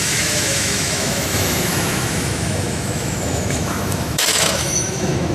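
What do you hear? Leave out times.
Aluminium sliding door sash with multipoint locking.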